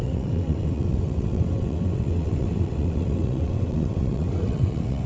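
Steady, loud drone of a small passenger airplane in flight, heard from inside the cabin, with its weight in the low range and no change throughout.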